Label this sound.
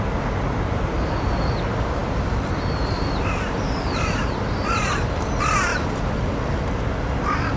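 bird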